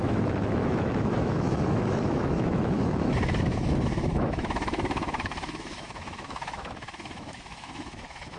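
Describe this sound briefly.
Wind buffeting the microphone, a steady low roar.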